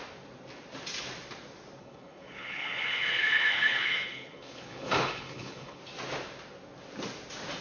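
Karate kata movements: the cotton gi snaps and swishes with each sharp strike and turn, and bare feet brush and stamp on the mats, in a handful of short separate strokes. From about two and a half seconds in, a drawn-out hiss swells for about two seconds during a slow arms-raised movement.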